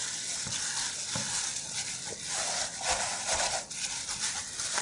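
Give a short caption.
Hands in thin plastic gloves rubbing dry spices into a raw whole chicken in a bowl: a steady, uneven crinkling rustle.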